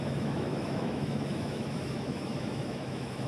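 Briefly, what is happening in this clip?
Speedboat engine running steadily underway, a constant low drone, with the rush of water and wind along the moving hull.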